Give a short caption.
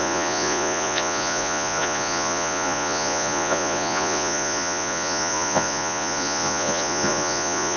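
Steady high-pitched insect chorus of crickets or cicadas, pulsing gently and evenly.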